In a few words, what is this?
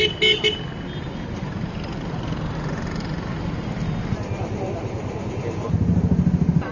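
traffic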